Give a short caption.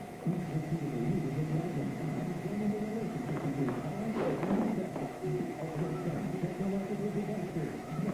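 Indistinct, muffled talking throughout.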